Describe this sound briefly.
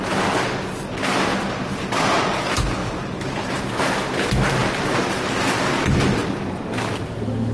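Lumps of clay slapped and pressed by hand onto a wall.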